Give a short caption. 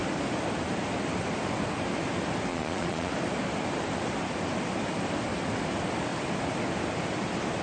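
River rapids, white water rushing and churning over rocks in a steady, unbroken wash of noise.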